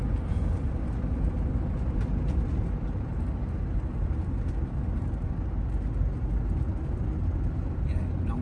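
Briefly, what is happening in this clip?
Engine and tyre noise of a camper van heard from inside its cab while driving, a steady low rumble.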